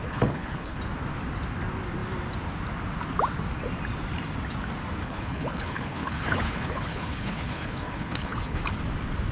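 Kayak drifting on still water: faint water gurgling and scattered small clicks and knocks over a low steady rumble, with a couple of louder knocks near the end.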